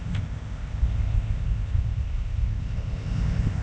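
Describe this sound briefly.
Wind buffeting the microphone as a loud, constant low rumble, with small sea waves washing over a shallow reef flat.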